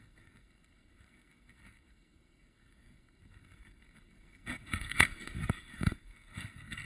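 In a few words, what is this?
handling noise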